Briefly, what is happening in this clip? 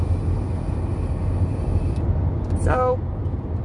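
Steady low rumble of a car in motion, heard inside the cabin.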